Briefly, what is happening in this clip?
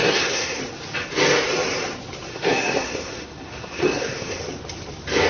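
Hairbrush strokes through wet hair.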